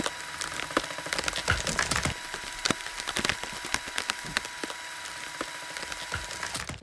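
A Klimas carpentry screw with a milling tip being driven into a timber board: dense crackling and splintering of wood fibres as the thread bores in, over a steady high whine that rises in at the start and stops near the end.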